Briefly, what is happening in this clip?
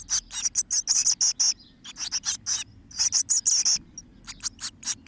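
Blue tit nestlings in a nest box calling.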